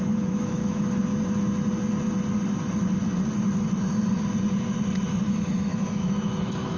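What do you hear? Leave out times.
Electric centrifugal blower running steadily, a constant hum with a thin whine over it, forcing air into a wood-fired furnace made from an old LPG bottle so that the fire burns hard, throwing out sparks.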